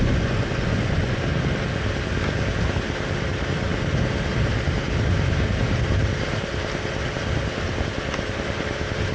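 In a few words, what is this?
diesel locomotive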